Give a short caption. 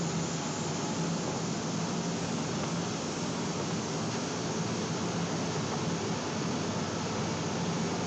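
Aluminum seine skiff's engine running loud and steady at high power under full towing load, the boat straining against a tow line tied to a piling, with churning water from the wash.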